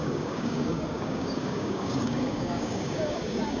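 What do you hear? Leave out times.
Steady crowd noise of a busy exhibition hall: many voices blended into a constant rumble, with no single event standing out.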